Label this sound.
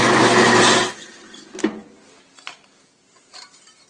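drill press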